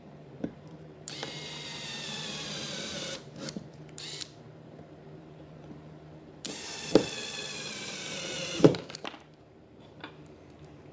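JB801 corded 12-volt electric screwdriver driving screws in, in two runs of a few seconds each. Each run is a high motor whine that slowly drops in pitch. A couple of sharp clicks sound during the second run and at its end.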